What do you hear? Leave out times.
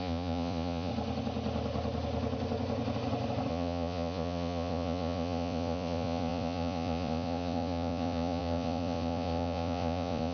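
Shelby Cobra race car's Ford V8 idling steadily, heard close to its exhaust pipe.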